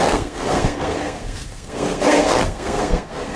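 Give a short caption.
Smovey swing rings being swung.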